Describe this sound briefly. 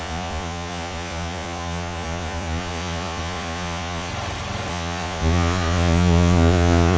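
Small petrol generator engine running.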